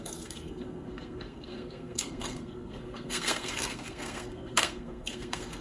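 Close-up chewing of crispy fried chicken: a scatter of short, crisp crunches and mouth clicks, a few of them louder about one and a half, three and four and a half seconds in.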